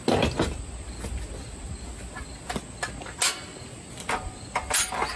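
A handful of sharp knocks and clicks from hands working the jaws of a Rockwell jaw horse vise clamping a wooden carving, the loudest about three and a half seconds in.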